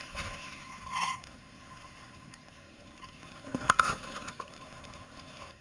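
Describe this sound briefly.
Mountain bike rattling and knocking as it rides down a rough dirt trail.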